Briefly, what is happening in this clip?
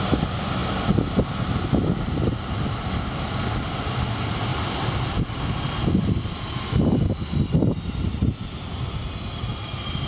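Jet airliner engines running across an airfield: a steady roar with high whining tones that slowly drift in pitch. Irregular low gusts of wind noise on the microphone come and go throughout.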